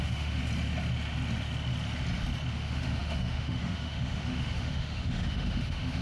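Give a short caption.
Bolinder-Munktell tractor engine running steadily while pulling a Rivière Casalis medium-density hay baler that is working as it goes.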